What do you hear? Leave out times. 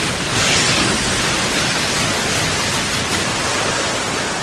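Heavy storm surf.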